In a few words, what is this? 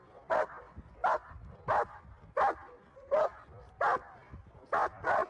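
dog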